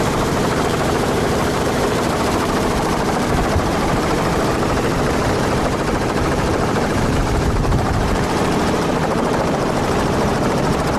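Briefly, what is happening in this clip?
Helicopter in flight, heard from inside its open, doors-off cabin: a steady, loud drone of rotor and engine with rushing air.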